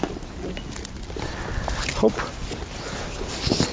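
A small perch splashing at the surface as it is scooped into a landing net, with water running off the mesh as the net is lifted near the end.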